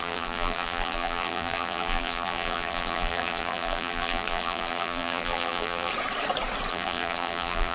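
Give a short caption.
Steady trickling, running water, an even rushing with no breaks.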